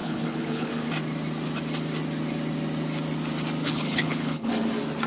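Raw jackfruit being cut on a boti, a curved blade fixed to a wooden base: short, irregular scratchy strokes as the blade slices and scrapes through the rind and firm flesh. A steady low hum sits beneath.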